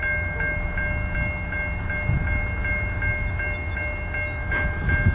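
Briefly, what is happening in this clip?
Railroad grade-crossing bell ringing in rapid, even strikes, each strike ringing on at a few high pitches.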